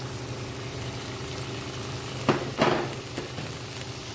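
Chopped vegetables sizzling in oil in a frying pan while a wooden spatula stirs them, over a steady low hum. Two sharp knocks of the spatula against the pan come about two and a half seconds in.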